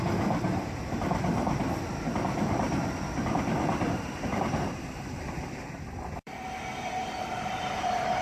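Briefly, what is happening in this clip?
Sydney Trains Waratah double-deck electric trains passing: wheels clatter over the rail joints, and a steady electric motor whine fades as one train leaves.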